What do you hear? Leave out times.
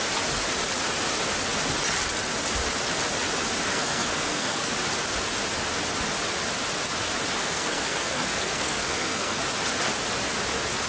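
Steady rain falling in a thunderstorm, a dense even hiss.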